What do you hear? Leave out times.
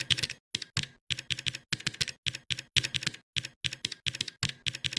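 Typing on a computer keyboard.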